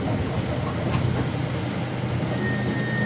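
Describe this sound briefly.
A motor vehicle engine idling, a steady low hum.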